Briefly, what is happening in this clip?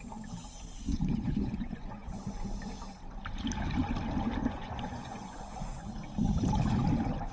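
A scuba diver's regulator breathing underwater.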